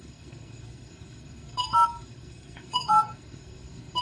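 Touch-tone keypad beeps from an Android phone's dialler as a number is entered: two short two-note tones about a second apart, for the digits 0 and 8. Each is preceded by a short click.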